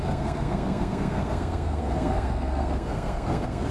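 Honda NC750's 745 cc parallel-twin engine running steadily as the motorcycle cruises along an open road, with heavy wind rushing over the microphone.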